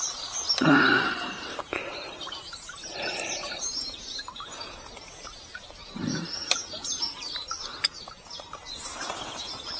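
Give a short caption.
Small birds chirping and calling steadily.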